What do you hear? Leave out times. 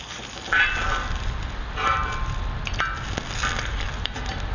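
Onion half on a fork sizzling and crackling in smoking-hot oil as it is rubbed around a heavy steel saj pan made from a harrow disc, with some scraping on the steel. The oil is being burnt onto the pan to season it.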